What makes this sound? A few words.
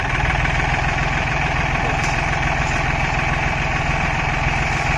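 tractor engine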